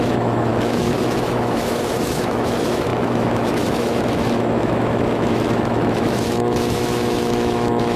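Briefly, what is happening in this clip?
Electric pusher motor and propeller of an EasyStar II RC model plane in flight, heard from on board.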